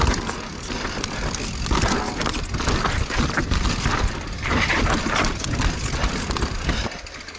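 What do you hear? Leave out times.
Mountain bike ridden over rock: tyres crunching and the bike rattling and clattering over rough ground.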